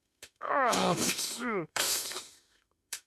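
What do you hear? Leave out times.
A person's voice making fight noises for toy action figures: strained groans and grunts that slide down in pitch.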